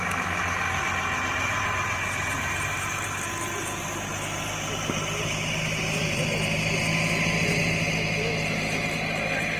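Tow tractor's engine running steadily as it pulls the jet on a tow bar, growing a little louder as it draws level near the end. Spectators' voices can be heard.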